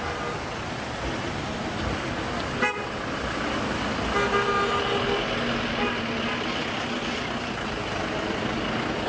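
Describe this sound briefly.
Darjeeling Himalayan Railway steam locomotive standing with steam up beside road traffic, giving a steady hissing and running noise.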